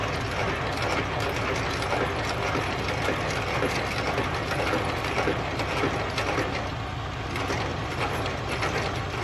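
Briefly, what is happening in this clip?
Semi-trailer landing gear being hand-cranked up, its gearbox clicking and ratcheting steadily with each turn of the crank.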